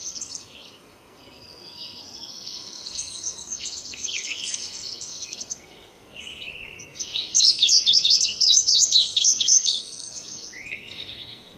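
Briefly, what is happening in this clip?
Blue-gray tanager (azulejo común) singing.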